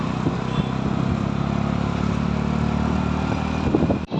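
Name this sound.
vehicle horn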